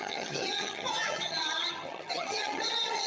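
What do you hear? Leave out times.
Overlapping conversation of several people talking at once, the chatter of a crowd.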